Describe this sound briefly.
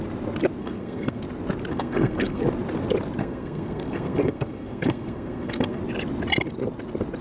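Metal clinks and scrapes of a wrench working the bolts on an air compressor cover, over a steady low rumbling background noise.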